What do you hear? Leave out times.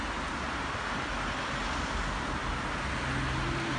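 Steady street traffic.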